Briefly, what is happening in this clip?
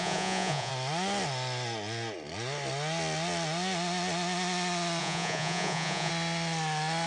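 Two-stroke Husqvarna chainsaw at high revs cutting into a tree trunk, its pitch sagging and recovering again and again as the chain bogs in the wood.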